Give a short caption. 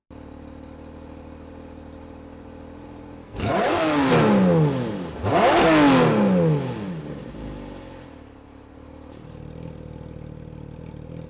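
Porsche 718 GT4 RS's 4.0-litre flat-six, with Dundon street headers and catted wave pipes, starting up.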